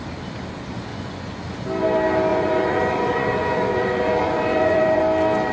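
A horn sounding one long, steady chord of several tones, starting about one and a half seconds in and stopping near the end.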